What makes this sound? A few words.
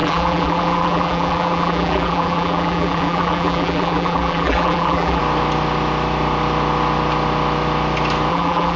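cable tie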